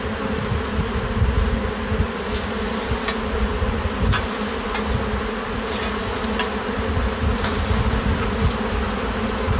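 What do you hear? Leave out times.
A honeybee swarm buzzing in a dense, steady drone, the bees agitated as their cluster in the tree is disturbed with a pole.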